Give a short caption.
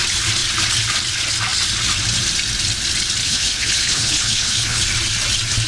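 Tap water running steadily into a stainless steel sink and over a gutted chub mackerel as its belly cavity is rinsed, washing the blood line off the backbone.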